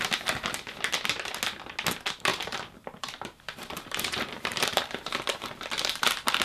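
Irregular rustling and crinkling from handling the chair's memory-foam headrest pillow, with a louder crackle near the end.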